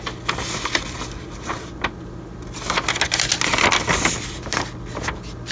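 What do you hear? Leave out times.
Old paper documents and a postcard handled and leafed through by hand: crisp paper rustles and light taps come and go.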